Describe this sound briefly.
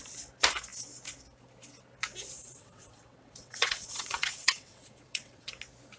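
Sheets of paper being moved and shuffled by hand, rustling and crinkling in irregular short bouts.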